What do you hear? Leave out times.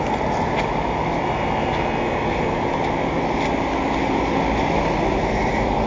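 Outdoor central air conditioner condenser units running: a steady hum under a steady rush of fan air.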